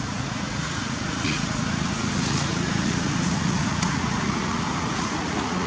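Steady low outdoor rumble that swells a little in the middle, with a few faint clicks.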